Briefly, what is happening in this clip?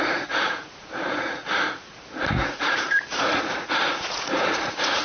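A person walking through dry fallen leaves, breathing hard, with a rustle at each step.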